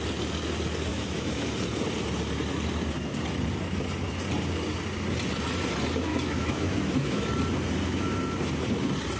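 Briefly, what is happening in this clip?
Backhoe loader's diesel engine running steadily as it works.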